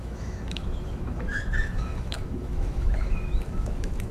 riva degli schiavoni, venezia s. marco
Venezia, Italy, 26 October 2009, 02:10